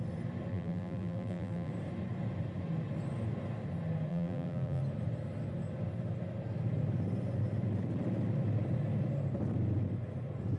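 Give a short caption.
Steady engine and road noise heard from inside a car driving through a road tunnel, with a low drone that shifts in pitch now and then.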